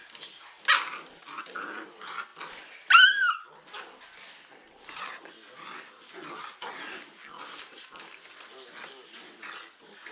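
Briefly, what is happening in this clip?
A litter of seven-week-old Afghan hound puppies play-fighting over toys, with small growls and scuffling on blankets.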